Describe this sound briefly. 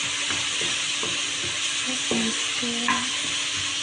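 Chopped onion sizzling in hot oil in a wok, stirred with a wooden spatula that knocks against the pan a few times.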